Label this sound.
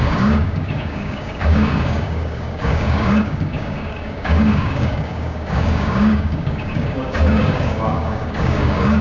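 robot arm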